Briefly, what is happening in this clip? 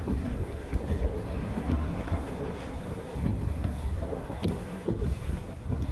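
Wind buffeting the microphone, with water slapping and rushing against the hull of a pedal kayak under way. Scattered light knocks run through it.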